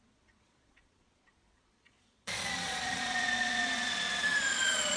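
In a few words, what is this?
cordless drill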